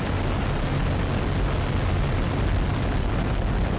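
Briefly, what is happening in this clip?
Loud, harsh, distorted noise that fills the whole range evenly, with a steady low bass drone underneath.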